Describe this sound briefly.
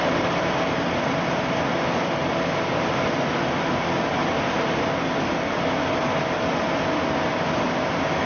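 Steady hum of a stationary SMRT APM 100 light-rail car's air conditioning and onboard equipment as it dwells at a station with doors open, carrying a faint steady tone.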